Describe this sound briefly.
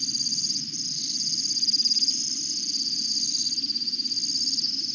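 Night chorus of insects and frogs at a waterhole.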